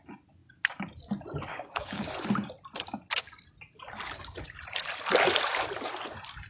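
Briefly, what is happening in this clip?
Sea water sloshing and splashing against the hull of a small outrigger boat in irregular surges.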